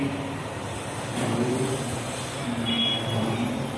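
Steady low background noise like road traffic, with a few faint, brief tones passing through it.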